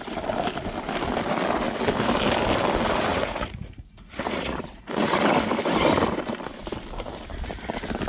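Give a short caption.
A 1/10-scale RC rock crawler (FTX Ravine) climbing a loose rocky slope: dense crunching and clattering of tyres and stones over gravel, with its drivetrain running.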